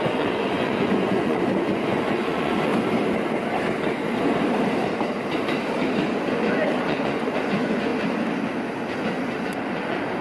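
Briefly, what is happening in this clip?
A JR West commuter electric train pulling out, its motors whining and rising in pitch as it gathers speed, under a constant rumble of wheels on rail as the cars pass.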